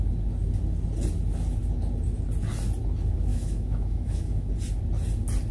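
Steady low hum with faint, scattered soft clicks from eating by hand: chewing and fingers picking at rice on a plastic sheet.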